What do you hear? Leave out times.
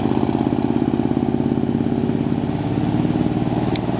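Inboard engine of a classic wooden speedboat running hard as the boat pulls away from the dock and speeds off, a steady, powerful drone.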